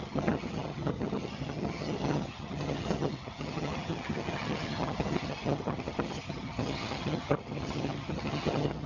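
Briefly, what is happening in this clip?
A level crossing warning bell ringing in steady pulses as a JR Freight train approaches.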